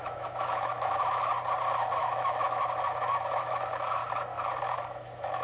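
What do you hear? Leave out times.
Homemade mini wood lathe, driven by a salvaged water-purifier motor, running with a steady hum while a hand-held tool scrapes against the spinning workpiece.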